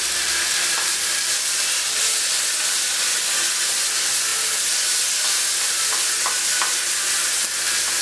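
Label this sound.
frying food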